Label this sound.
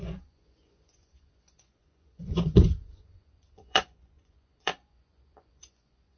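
hammer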